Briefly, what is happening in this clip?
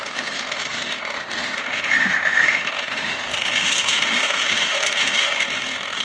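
Battery-powered plastic toy trains running on plastic track, their small motors and gearboxes whirring and rattling, with scattered clicks and knocks.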